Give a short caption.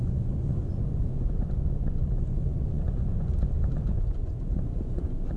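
Toyota FJ Cruiser's 4.0-litre V6 and tyres rumbling as it drives over a snow-covered trail, heard from inside the cabin. The engine note swells and eases several times as the driver works the throttle.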